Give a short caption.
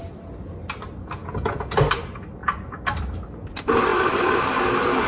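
A few knocks and clinks on the counter.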